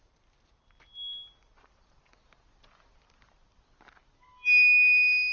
Yorkshire Sculpture Park - Squeaky Gate in Yorkshire
A wonderful squeaky gate...
22 May 2010, ~13:00